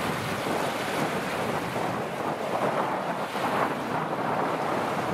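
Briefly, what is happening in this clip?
Wind rushing on the microphone over choppy open water, a steady noise that rises and falls slightly with no distinct engine tone.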